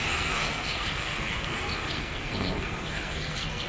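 Steady outdoor background noise with a faint low hum, and short, faint high chirps of birds scattered through it.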